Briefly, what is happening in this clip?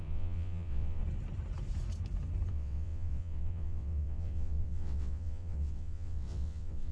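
Low, steady rumble of a car driving slowly, heard from inside the cabin.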